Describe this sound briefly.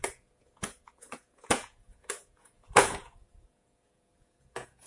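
Clear plastic packaging and small plastic parts bags being handled.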